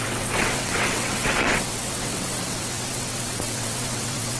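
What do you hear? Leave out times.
Steady hiss and low hum of an old 1940s film soundtrack.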